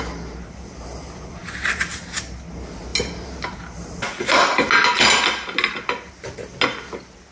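Kitchen handling clatter: a plastic apple corer-slicer and a paring knife clicking and knocking against a ceramic plate, and apple slices dropped into a pot. Soft handling at first, then a run of sharp knocks about four and a half seconds in that dies away near the end.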